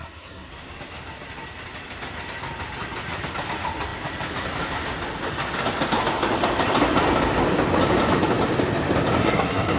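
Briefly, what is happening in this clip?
A steam locomotive hauling a train approaches and passes.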